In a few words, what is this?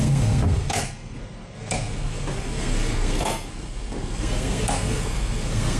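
ship machinery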